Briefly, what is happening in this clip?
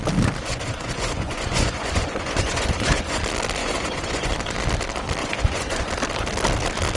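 Mountain bike rolling fast over a rough dirt trail, recorded on the move: a steady rumble of wind on the microphone with crackling, rattling tyre and frame noise from the bumpy ground.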